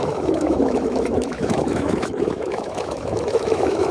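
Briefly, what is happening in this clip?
Liquid pouring in a steady stream into a dung-lined pit, splashing onto the slurry at the bottom.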